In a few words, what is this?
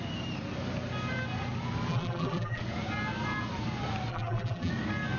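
siren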